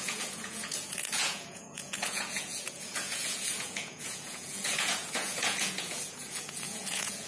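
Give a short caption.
Rabbit biting and chewing a large green leaf: irregular crisp crunching and tearing of the leaf, with short pauses between mouthfuls.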